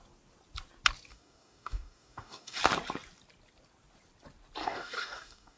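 Shallow water splashing and sloshing as hands work fish out of a fishing net, with a couple of short knocks about half a second in and two louder splashes, one in the middle and one near the end.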